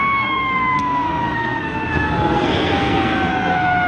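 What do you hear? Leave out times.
Fire truck siren wailing, its pitch sweeping up sharply and sagging slowly again and again.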